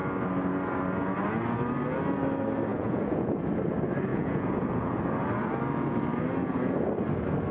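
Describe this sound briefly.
Ski-Doo Gen 4 850 two-stroke snowmobile engine running under way.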